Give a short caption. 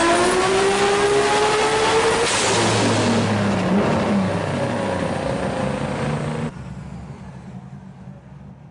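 A car engine accelerating hard through the gears, loud.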